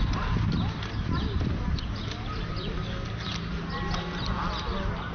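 Footsteps on stone paving at a walking pace, sharp clicks of shoes over a low hum of street noise.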